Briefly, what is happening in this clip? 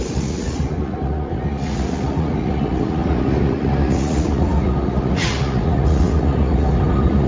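NJ Transit passenger train pulling into a station platform.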